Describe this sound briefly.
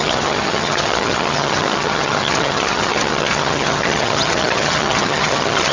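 Steady outdoor ambience, an even rushing noise, with a few faint short bird chirps here and there.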